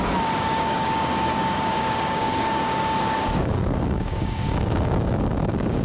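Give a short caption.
Electric ducted fan of a radio-controlled hovercraft running: a steady whine over a loud rush of air.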